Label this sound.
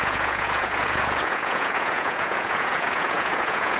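audience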